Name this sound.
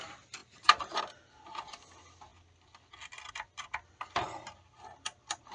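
hand tools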